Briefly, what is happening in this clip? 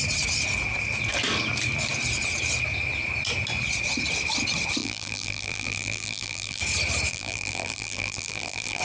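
A dao mèo knife blade being sharpened by hand on a large wet whetstone: a steady run of quick back-and-forth scraping strokes.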